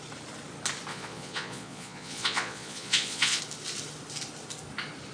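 Scattered soft clicks and rustles of a foam crutch pillow being pulled and pressed onto the underarm rest of a crutch.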